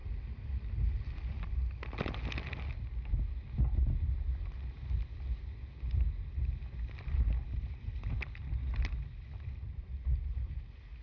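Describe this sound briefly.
Whitewater rushing and splashing around a surf kayak riding a breaking wave, heard from the kayak's deck as a heavy low rumble with sharp splashes now and then.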